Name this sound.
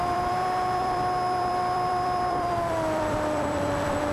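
RC airplane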